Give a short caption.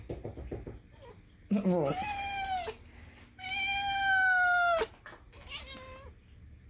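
Domestic cat meowing for food.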